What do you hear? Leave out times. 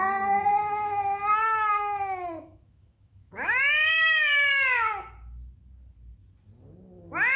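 A domestic cat yowling angrily at another cat in a territorial standoff: five long, drawn-out yowls that rise and fall in pitch, the fourth one longest and wavering.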